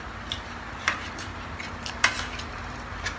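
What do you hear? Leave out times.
Eating sounds of two people eating with their hands: scattered small clicks and taps of fingers and food against plates, with a few louder knocks, over a low steady hum.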